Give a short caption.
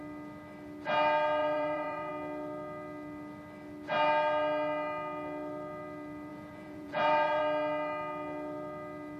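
Merton College clock bell striking twelve.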